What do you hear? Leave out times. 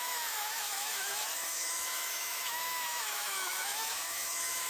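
Parkside PKSA 40-Li A1 dual-battery cordless electric chainsaw running continuously and cross-cutting a spruce log into rounds.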